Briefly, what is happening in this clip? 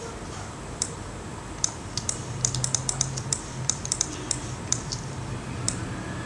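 Computer keyboard keys and mouse buttons clicking in an irregular scatter.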